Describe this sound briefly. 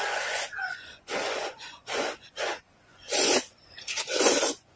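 Noodles being slurped into the mouth in a run of short, hissing sucks, about seven in all with short pauses between.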